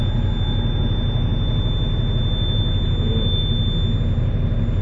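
Semi-truck diesel engine idling steadily in the cab, just after a start, with the low-air-pressure warning buzzer sounding as one steady high tone. The brake system's air pressure is still building, and the buzzer cuts out by itself once there is enough air.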